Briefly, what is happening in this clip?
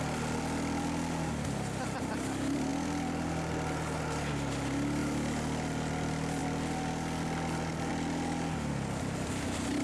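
Small petrol engine of the vehicle towing a sled, running steadily under load.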